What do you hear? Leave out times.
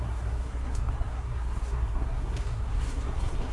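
Pokémon trading cards being handled by hand.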